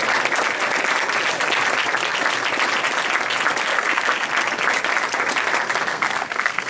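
Audience applauding steadily, a dense patter of many hands clapping that begins to die away near the end.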